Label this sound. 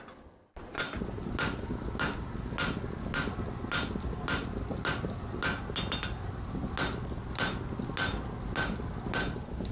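hammer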